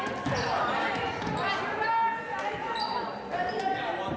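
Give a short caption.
Basketball game in a gymnasium: a ball bouncing on the hardwood court amid many overlapping voices of players, coaches and spectators calling out throughout.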